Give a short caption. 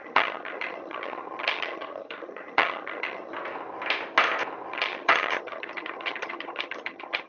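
Steel balls rolling along a wooden marble-run track: a continuous rolling rumble with frequent sharp clicks and clacks as the balls knock against the track pieces and one another.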